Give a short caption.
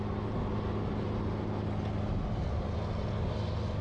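Big diesel farm tractors running under load as they push and pack a corn silage pile.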